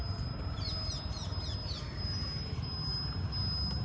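Wind buffeting the microphone and road and engine noise of a moving scooter, a dense low rumble throughout. About a second in, a quick run of high, falling squeaks is heard over it.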